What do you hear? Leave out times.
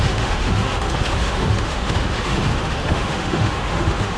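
Heavy rain pelting the roof and windshield of a moving car, heard from inside the cabin as a dense, steady hiss of drop impacts over a low rumble of the car on the wet road.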